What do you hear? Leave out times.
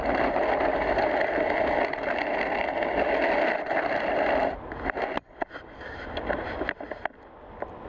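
Steel blade of a long-handled snow pusher scraping steadily along pavement as it is pushed through snow.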